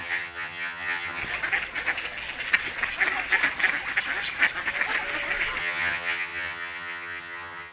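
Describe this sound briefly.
Waterfowl calling.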